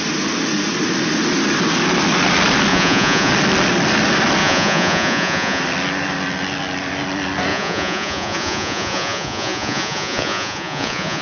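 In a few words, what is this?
motocross bike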